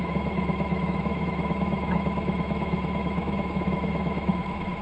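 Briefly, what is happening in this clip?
Motorcycle engine running at a steady pitch.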